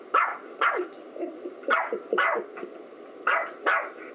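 Small Yorkshire terrier barking at its own reflection in a mirror: about eight short, high barks, mostly in quick pairs, each dropping in pitch.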